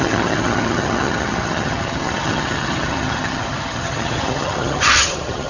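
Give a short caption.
1972 Chevrolet El Camino's engine idling steadily, a continuous low rumble.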